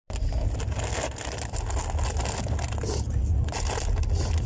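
Foil snack bag crinkling and rustling as it is handled, a dense run of sharp crackles over a steady low rumble.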